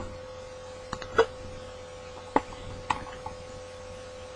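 A faint, steady electrical hum with a handful of short, faint clicks scattered through it.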